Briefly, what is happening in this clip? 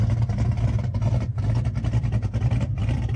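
Car engine running steadily at idle, with a deep, even exhaust rumble.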